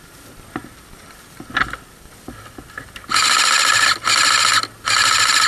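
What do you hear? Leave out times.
Airsoft rifle firing.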